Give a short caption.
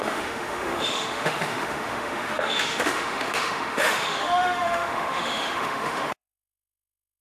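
Field recording of a perched hawk: a few short high calls over a steady hiss, with several sharp clicks and knocks.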